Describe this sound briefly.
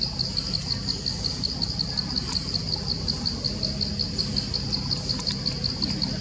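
A steady, high-pitched insect trill that pulses rapidly and keeps going without a break, with no other clear sound standing out.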